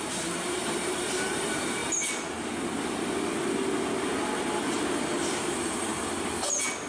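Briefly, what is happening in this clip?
Heavy diesel cargo trucks laboring around a steep hairpin at low speed.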